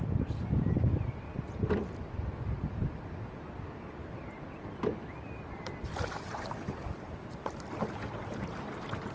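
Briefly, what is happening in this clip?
Single-scull rowing boat under way, oars working: water running along the hull.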